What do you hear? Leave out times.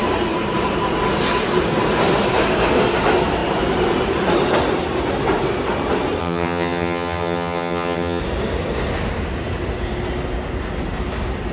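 New York City subway train running through the underground station: a steady, loud rumble of wheels on the rails.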